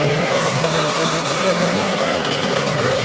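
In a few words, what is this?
motorcycle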